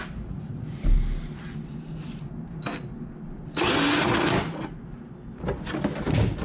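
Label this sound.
cordless drill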